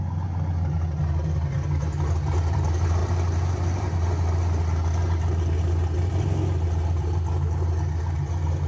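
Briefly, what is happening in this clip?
Engine of a turbocharged Chevy S10 pickup idling loud and steady.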